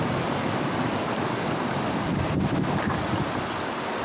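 Steady outdoor waterside ambience: an even soft hiss of wind and water, with a couple of faint low knocks about two and a half to three seconds in.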